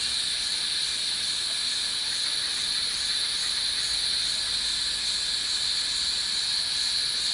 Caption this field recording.
Cicada sounds, Bird sounds, For woods, traffic sound, Zoom H2n MS+XY